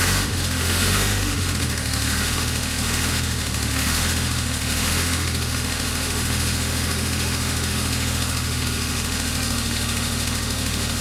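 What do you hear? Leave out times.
Hercules HXD six-cylinder engine from a 1943 Brockway C666 idling steadily on its first run after restoration.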